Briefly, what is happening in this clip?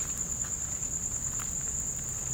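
Night insect, most likely a cricket, trilling in one steady, high, finely pulsing note, with faint scattered rustles and footsteps through vegetation.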